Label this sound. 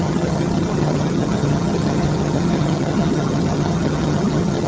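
truck engine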